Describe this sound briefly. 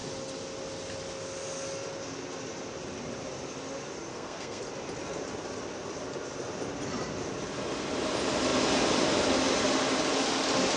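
Caterpillar 390F L hydraulic excavator working a Hydraram HCC-95V concrete crusher: engine and hydraulics running steadily with a whine, under crunching and scraping of concrete and steel.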